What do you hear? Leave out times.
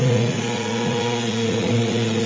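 Angle grinder with a cutting disc running and biting into the plastic case of a 6 V sealed lead-acid battery.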